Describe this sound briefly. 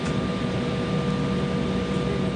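Cabin noise of an Embraer ERJ-170 taxiing, heard from a rear seat: the steady whine and hum of its GE CF34-8E turbofan engines.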